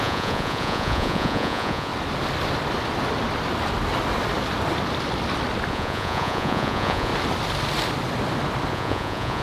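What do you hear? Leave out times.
Steady wash of sea and surf with wind buffeting the microphone.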